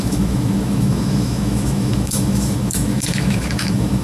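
A few faint, sharp clicks in the second half from a small glass essential oil bottle being handled and its cap twisted, over a low steady hum.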